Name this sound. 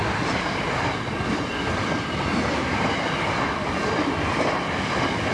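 train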